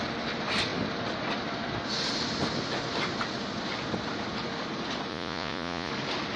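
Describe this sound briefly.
Heavy construction machinery running: a steady engine hum under rough, continuous mechanical noise, with a few sharp knocks.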